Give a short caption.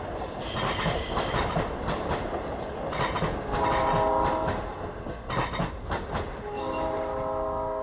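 South Shore Line electric multiple-unit commuter train passing at speed, its wheels clattering rapidly over the rail joints with a rushing rumble.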